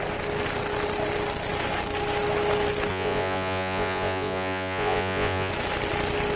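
A steady hiss with a constant hum under it.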